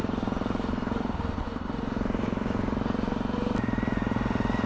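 Motorcycle engine heard from the rider's own bike, running under way with wind noise, its note dipping briefly about one and a half seconds in. After an abrupt change about three and a half seconds in, it runs at a steadier idle.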